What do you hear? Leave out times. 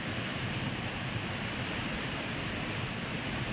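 A creek in flood: fast muddy floodwater rushing in a loud, steady torrent.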